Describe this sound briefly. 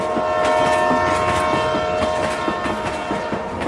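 Train sounds for a toy steam locomotive: a burst of hiss.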